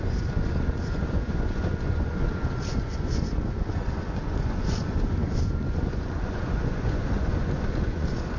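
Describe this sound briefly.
Model airplane's motor and propeller running with a steady, buzzing hum, heard from a camera on board.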